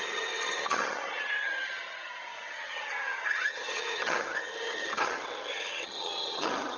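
Power-tool trim work: a motor whines up to speed, holds a steady high pitch and winds down again several times. About four sharp cracks, like nail-gun shots, come in between.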